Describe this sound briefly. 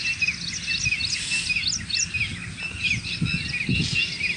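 Small birds chirping repeatedly in the background over a faint low rumble.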